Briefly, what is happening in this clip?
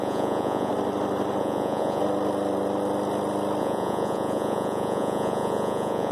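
A 2007 Snapper self-propelled lawn mower's small petrol engine running steadily, left going to burn the remaining gas out of the carburettor before winter storage.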